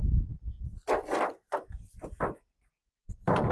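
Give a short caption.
Wooden beehive lids being set onto and fitted over two brooder-box hives.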